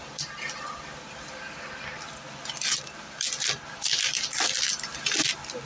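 Paper and plastic wrapping crinkling and rustling as it is handled, quiet at first, then a run of short, sharp crackles from about halfway in.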